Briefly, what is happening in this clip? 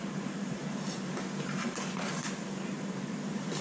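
Metal spatula clicking and knocking as buttercream is scraped off against the edge of a plastic tub and smoothed around the cake: a handful of short, sharp clicks and knocks, two of them louder, over a steady low hum.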